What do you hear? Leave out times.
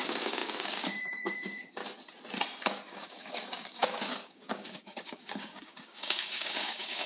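Brown packing tape being peeled and ripped off a cardboard box, in repeated tearing bursts, with the cardboard flaps rustling and crackling as the box is pulled open.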